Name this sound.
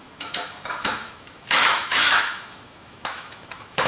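drill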